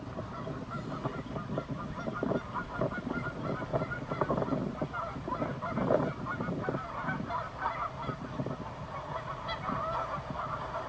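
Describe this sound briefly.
A flock of birds calling without pause.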